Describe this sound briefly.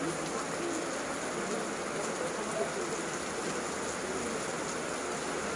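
Steady heavy rain falling on paving and grass, an even hiss of drops.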